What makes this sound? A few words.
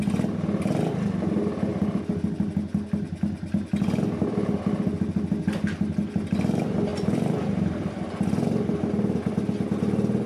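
motorcycle engine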